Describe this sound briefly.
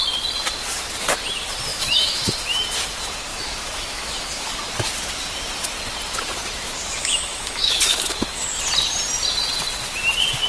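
Small birds chirping and calling on and off over a steady hiss, with a few faint clicks.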